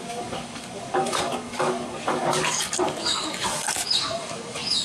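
Macaques scrambling around a water-filled clay jar: scuffs and sharp knocks and splashes starting about a second in, with short high squeaky chirps repeating in the second half.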